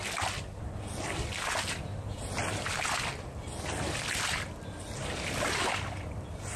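Long-handled scrub brush pushed in strokes across a wet, soapy shag carpet, giving a wet swishing scrub. There are six strokes, roughly one every second and a half, each building up and then breaking off.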